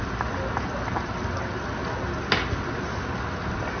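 Chicken masala sizzling and bubbling steadily in a frying pan over high heat while a wooden spoon stirs it. There are a few light taps early on and one sharp click about two seconds in.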